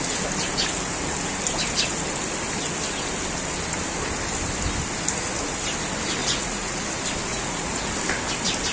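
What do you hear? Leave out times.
Steady trickling of a shallow stream running over stones, with short bird chirps now and then.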